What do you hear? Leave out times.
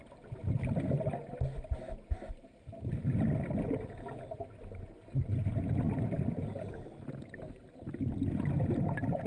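Scuba diver breathing through a regulator underwater.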